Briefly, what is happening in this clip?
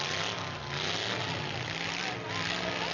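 Demolition derby pickup truck engines running steadily together, a constant low drone under broad noise, with no crash heard.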